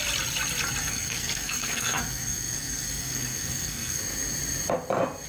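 Water poured from a jug into an empty nonstick saucepan, splashing on the pan bottom for almost three seconds and then stopping. About four and a half seconds in come two short knocks.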